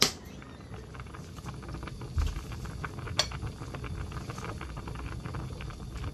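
Water boiling hard in a stainless pot of somyeon noodles: a dense, steady bubbling with scattered small pops. Two light knocks come just before the bubbling sets in.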